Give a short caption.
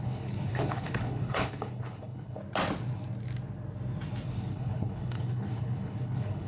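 Small metal tools and engine parts clicking and knocking as they are handled and set down on a wooden table, with a few louder sharp knocks, over a steady low hum.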